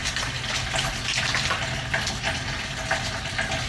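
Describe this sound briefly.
Water running from a sink tap while hands are washed under it: a steady rush of water with small splashes and knocks.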